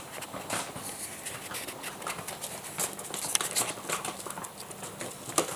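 Paws and claws of five-week-old Labrador puppies clicking and pattering irregularly on a tiled floor as they scamper about.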